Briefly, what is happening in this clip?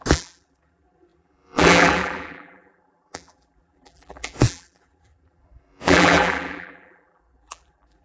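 Taurus PT-22 .22LR pistol firing nine shots of GECO Semi-Auto 40-grain ammunition, each a sharp crack with a long echoing tail.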